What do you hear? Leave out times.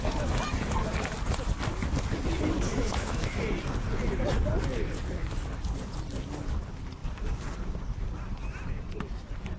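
Footsteps of a group of young footballers jogging across a grass pitch, a run of soft irregular knocks, with indistinct voices in the background.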